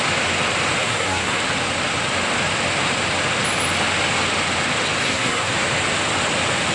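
Fire trucks running their engines and water pumps: a steady, loud, even noise with a constant low hum underneath.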